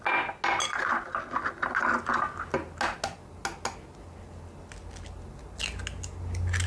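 Eggs being cracked against a glass measuring cup and tipped into a glass mixing bowl: a series of sharp taps and clinks of shell on glass, some briefly ringing. A low hum comes up in the second half.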